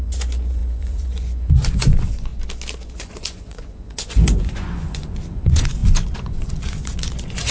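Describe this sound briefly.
Hands handling trading cards and tearing open foil card-pack wrappers.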